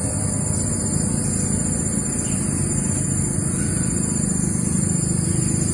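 Steady outdoor background noise: a low rumble with a high, even hiss.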